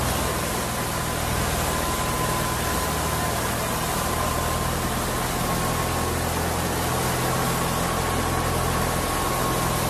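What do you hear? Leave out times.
Wheat thresher running steadily while sheaves of wheat are fed into it. A constant low hum with a steady high whine over an even hiss, unchanging throughout.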